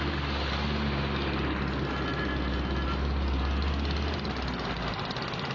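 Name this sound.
truck engine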